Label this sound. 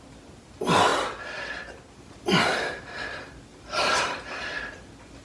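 breathing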